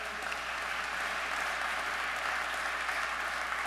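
Congregation and seated clergy applauding: a steady clapping of many hands in a large church.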